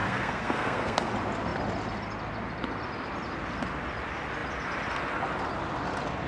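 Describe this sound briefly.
Tennis ball struck by rackets in a baseline rally.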